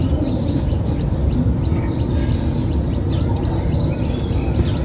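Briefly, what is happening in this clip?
Birds chirping in short, repeated calls over a steady low background noise.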